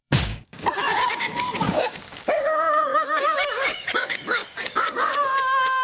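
Two sharp slap-like whacks, then a dog yelping and whining, going into a long, wavering howl held through the second half.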